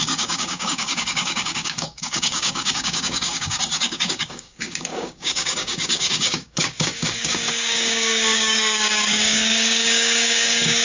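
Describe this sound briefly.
Flexible-shaft rotary tool spinning a wire brush wheel against a small metal doorbell part to clean and polish it: a steady motor hum under a loud brushing hiss.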